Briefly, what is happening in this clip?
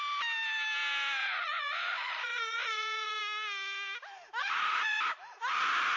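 High-pitched horror screams: several harsh screams separated by short breaks.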